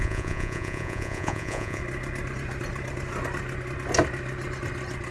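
An engine idling steadily with an even hum, and one short knock about four seconds in.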